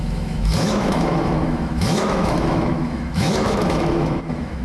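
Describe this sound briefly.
Ferrari 488 GTB's twin-turbo 3.9-litre V8 running through an aftermarket, freer-flowing exhaust.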